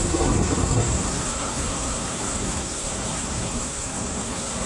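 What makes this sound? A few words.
storm wind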